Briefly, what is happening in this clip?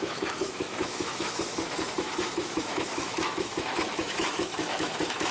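Steam traction engine running steadily.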